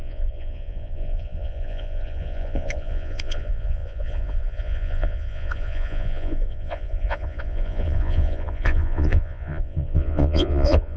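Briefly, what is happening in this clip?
Underwater ambience picked up through an action camera's housing: muffled water rushing and gurgling with scattered sharp clicks and crackles.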